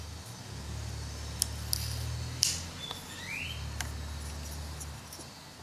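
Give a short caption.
A whittling knife cutting into a small wooden carving in sharp clicks.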